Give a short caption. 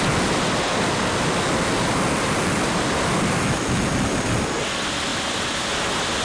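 Heavy wind rush on a microphone riding on an electric RC model plane in fast flight, with the motor and propeller's steady whine underneath.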